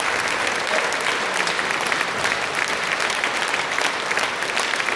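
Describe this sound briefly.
Audience applauding as the last chord dies away.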